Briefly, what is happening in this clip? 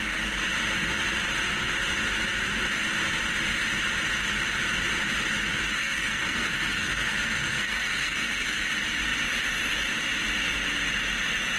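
Motorcycle ridden at a steady cruise: a continuous rush of wind noise on the onboard microphone over the engine's hum, whose pitch drifts gently up and down with the throttle.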